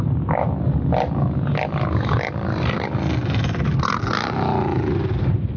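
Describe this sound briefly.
A steady procession of cruiser and touring motorcycles passing one after another, their engines making a continuous low rumble.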